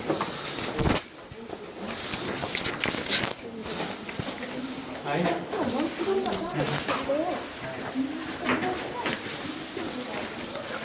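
Indistinct chatter of a group of people talking, with a sharp knock about a second in and a smaller click a couple of seconds later.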